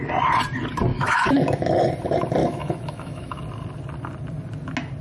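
A dog barking and growling during the first three seconds, then falling quiet.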